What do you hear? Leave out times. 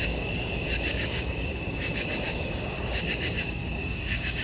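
Night insect chorus.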